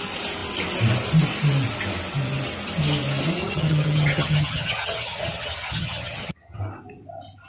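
Banana bajji deep-frying in hot oil in a kadai: a steady, hissing sizzle. It cuts off suddenly near the end, leaving a few light clicks.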